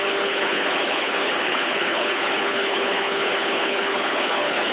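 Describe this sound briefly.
Retort sterilizer's heavy stainless steel door closing against a steady machinery noise with a faint hum.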